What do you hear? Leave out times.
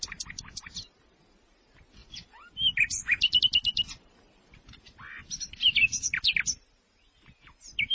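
Common nightingale singing: about six short phrases separated by brief pauses. The first is a fast run of repeated notes; the others are whistles, slurred notes and trills.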